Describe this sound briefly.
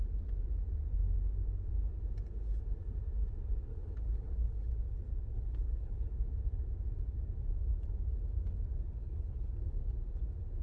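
Jeep driving steadily along a paved road, a continuous low rumble of engine and tyre noise heard from inside the cab.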